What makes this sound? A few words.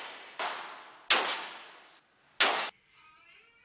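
revolver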